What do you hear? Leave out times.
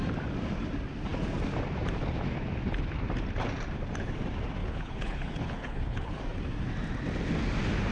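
Wind rushing over the microphone and the rumble of Kraken, a Bolliger & Mabillard floorless steel roller coaster, with the train running at speed through its elements.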